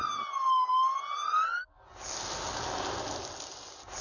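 Ambulance siren sounding one slow wail, its pitch falling then rising again, cut off just before two seconds in. A steady high hiss follows.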